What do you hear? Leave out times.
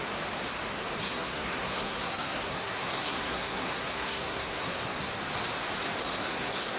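Heavy typhoon rain falling on roofs and the wet street: a steady, dense hiss with scattered sharper drop ticks.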